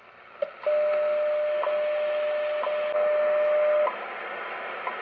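Shortwave time-signal broadcast on 5 MHz received on a Realistic DX-150 receiver: over static, a steady tone with a tick every second, heard through the radio's speaker. The signal comes in about half a second in, and the tone stops about three and a half seconds in while the once-a-second ticks carry on.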